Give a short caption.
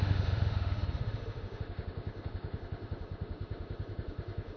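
Small engine idling with a steady rapid pulse.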